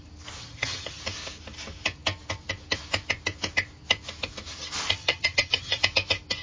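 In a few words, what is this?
utensil on pan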